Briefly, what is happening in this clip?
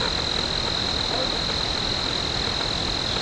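Night insects, such as crickets or katydids, trilling steadily as one constant high-pitched drone over faint hiss.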